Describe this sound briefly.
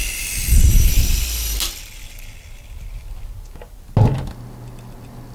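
Small electric rotor motors of a toy RC helicopter whirring, their pitch wavering up and down, with a few short breaks.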